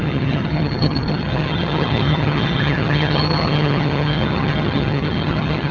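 Busy street traffic noise: a steady low rumble with several short high-pitched squeaks.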